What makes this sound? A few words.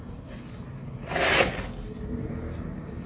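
tissue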